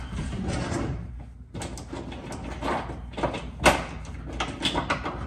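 Scattered faint knocks and clicks of a kitchen drawer and utensils being handled while a spatula is fetched. The loudest knock comes about four seconds in.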